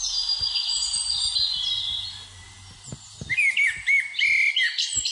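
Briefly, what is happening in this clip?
Birds chirping and singing.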